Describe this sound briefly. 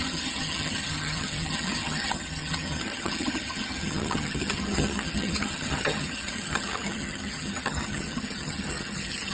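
Kitchen faucet running a steady stream of water into a steel pot of soaked pinto beans while a hand stirs and rinses them.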